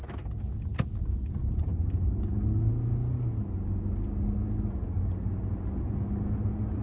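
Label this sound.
car engine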